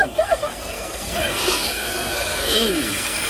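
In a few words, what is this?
vacuum cleaner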